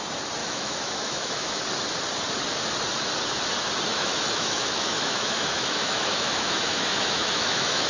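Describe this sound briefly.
Steady rushing of a waterfall, growing slowly a little louder.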